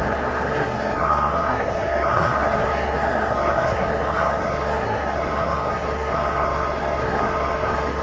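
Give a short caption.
Diesel engine of a trackhoe (tracked excavator) running steadily.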